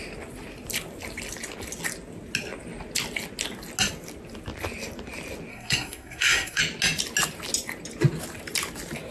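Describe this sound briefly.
Close-miked chewing and wet mouth sounds of someone eating fried rice, with short clicks of a metal spoon against a glass bowl.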